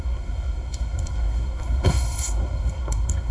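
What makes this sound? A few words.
sigh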